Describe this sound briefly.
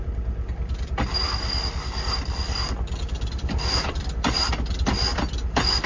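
Reefing lines on a sailing yacht being hauled through by hand.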